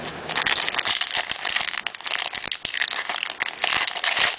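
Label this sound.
card pack wrapper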